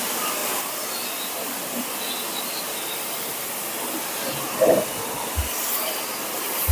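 High-pressure water jet from a Hotstarr HS 200 commercial pressure washer blasting mud off a tractor trailer's tyre: a steady, loud hiss of spray. A few brief low thumps come in the second half.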